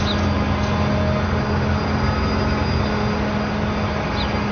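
Steady drone of neighbours' outdoor yard-work machinery, with a few light clicks near the start and again near the end.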